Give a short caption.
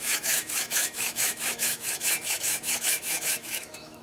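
Samurai D-540 pruning saw cutting through a log in rapid, even strokes, in two long bouts with a short pause between.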